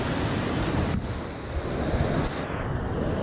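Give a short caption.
Loud rushing whitewater as a raft drops down a river waterfall into the churning pool below.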